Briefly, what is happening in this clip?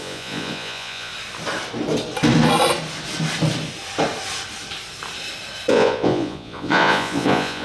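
Scattered light taps and clicks as fingers set apple slices into a metal baking pan.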